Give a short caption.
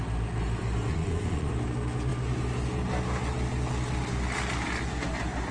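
Bobcat T300 compact track loader's diesel engine running under load, driving a Timber Axe forestry mulcher head as it chews through brush and saplings.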